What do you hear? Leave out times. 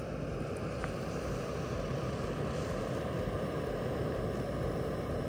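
Backpacking canister stove burning at a steady flame under a pot: an even gas rush.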